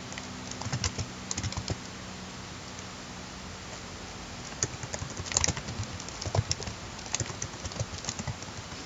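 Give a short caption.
Computer keyboard typing: faint, irregular keystrokes in short runs with brief pauses between.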